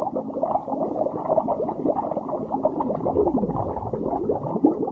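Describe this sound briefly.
Underwater bubbling.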